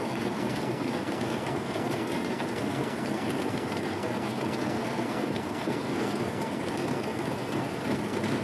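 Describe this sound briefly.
Heavy rain falling steadily on a zinc sheet roof: a dense, even patter that does not let up.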